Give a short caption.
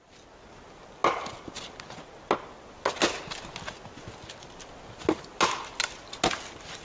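Two people splitting firewood rounds with axes.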